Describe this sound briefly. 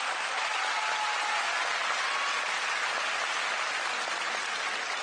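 Large arena crowd applauding, with a few scattered shouts.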